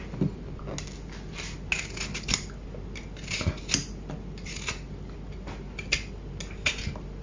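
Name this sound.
spoon scraping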